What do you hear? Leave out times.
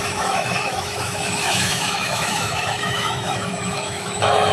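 Sugarcane harvester and the tractor hauling its cane trailer running in the field: a steady machine din.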